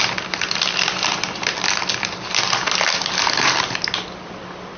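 Clear plastic bag crinkling as it is handled and opened by hand; the crinkling stops about four seconds in.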